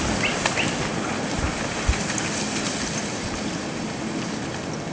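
A dog sled team pulling away along a snowy trail: the noise of sled and dogs fades steadily as the team moves off.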